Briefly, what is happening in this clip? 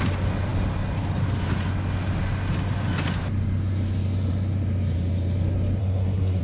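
Ford 8730 tractor's six-cylinder turbo diesel engine running steadily under load while pulling a Hesston big baler.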